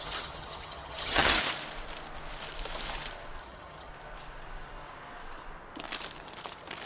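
Rustling of large squash leaves and vines as a striped squash is pulled free and lifted, with one louder rustle about a second in and small crackles after.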